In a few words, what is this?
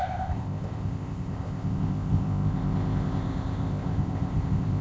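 electric train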